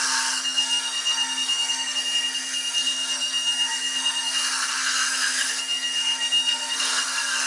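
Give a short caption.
Belt grinder running steadily with a constant hum.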